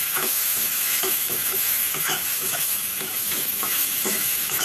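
Sliced onions and green chillies sizzling in hot oil in a steel kadai, with a spoon repeatedly scraping the pan as they are stirred and fried.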